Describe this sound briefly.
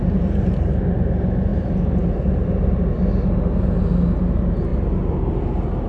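Low, steady drone of large ships' diesel engines and generators running across the water.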